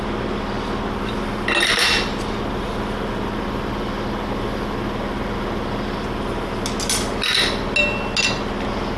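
Steel-on-steel clanks and clinks from a four-jaw lathe chuck being set up with a chuck key and a chrome-plated steel bar in its jaws. There is one short clatter about one and a half seconds in, then a cluster of sharp clinks near the end, one ringing briefly, over a steady low shop hum.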